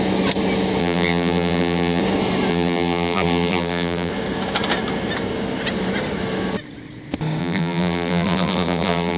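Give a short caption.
Caterpillar 320D2 excavator's diesel engine running at a steady idle hum that dips in pitch briefly a few times, while track links and steel tools clink and knock now and then as the track chain is fitted.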